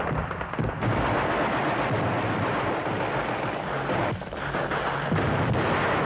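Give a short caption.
Sustained battle gunfire.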